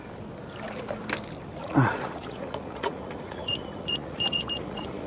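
Small water splashes and knocks as a freshly landed tench is unhooked and slipped into the net, with a louder thump about one and a half seconds in. Several short high chirps sound near the end.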